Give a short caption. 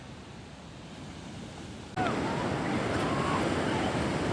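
Ocean surf, a steady rush of breaking waves, with wind noise on the microphone.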